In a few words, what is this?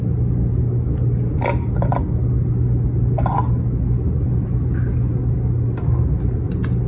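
glass jar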